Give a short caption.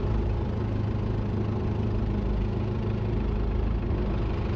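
1942 Fordson Model N's 4.4-litre four-cylinder engine, run on petrol/TVO, running steadily under the load of a two-furrow trailed plough.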